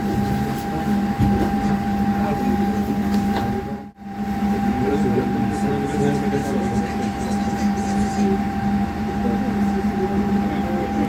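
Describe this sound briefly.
Steady high whine over a low hum inside a city bus passenger compartment.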